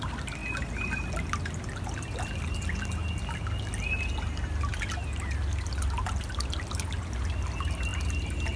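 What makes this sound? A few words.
stream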